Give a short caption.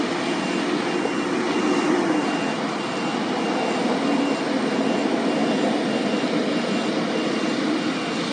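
Steady rushing background noise with a few faint constant high tones above it; no distinct calls or knocks stand out.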